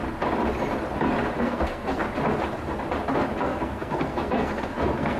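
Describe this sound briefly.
Washing machine mid-wash, with water and laundry sloshing and knocking in an uneven, continuous churn.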